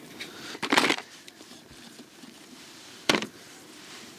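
Two loud, short clattering knocks, about two seconds apart, as split firewood is set into a metal fire bowl.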